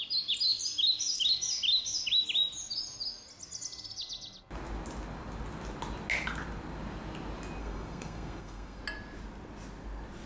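A songbird singing a fast run of short, falling chirps, several a second, for about four and a half seconds. The birdsong then cuts off abruptly to a steady background hiss with a low hum, broken by a few faint clicks and a single chirp.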